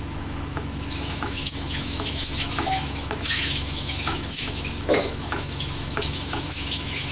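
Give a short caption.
Silicone spatula stirring and scraping a wet, milky ground-almond paste around a non-stick pan.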